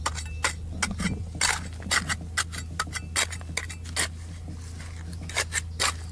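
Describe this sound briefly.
Small metal hand trowel chopping and scraping into hard, stony soil.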